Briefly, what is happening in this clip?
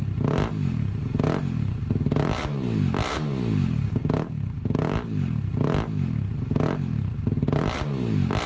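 Yamaha WR250X's 250 cc single-cylinder four-stroke engine through a Yoshimura RS4 slip-on muffler.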